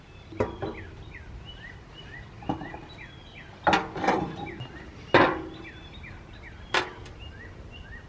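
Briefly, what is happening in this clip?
Steel pipe fittings, solenoid valves and a pressure gauge knocking and clunking against a steel table as they are handled and fitted together.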